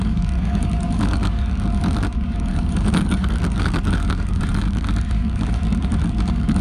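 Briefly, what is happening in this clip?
Road bike riding at about 37 km/h.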